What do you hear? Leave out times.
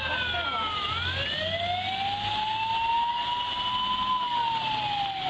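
Fire truck siren in a slow wail.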